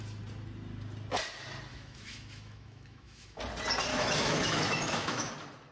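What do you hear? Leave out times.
A key working the lock of a metal gate, with sharp clicks and knocks.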